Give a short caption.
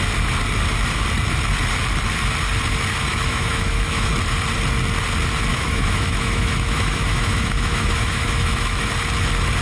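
Yamaha snowmobile running steadily at cruising speed: the engine and track make an even drone, mixed with wind noise.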